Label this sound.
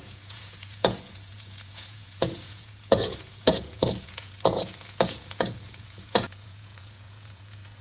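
wok stir-frying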